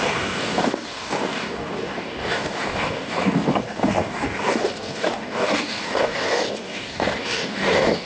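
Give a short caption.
Battery-powered Losi LMT radio-controlled monster trucks racing over dirt and ramps: electric motors and drivetrains whining, tyres scrabbling on dirt, and irregular clattering knocks as the trucks hit and land off the jumps.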